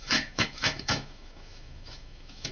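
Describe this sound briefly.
Tarot cards handled on a tabletop.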